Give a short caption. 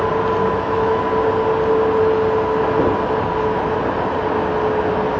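Steady cab noise of a truck at highway speed: engine and road noise with a steady whining tone running through it.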